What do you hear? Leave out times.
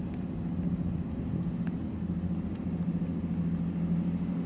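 A diesel High Speed Train approaching: the drone of its Class 43 power car engine holds a steady pitch and grows steadily louder.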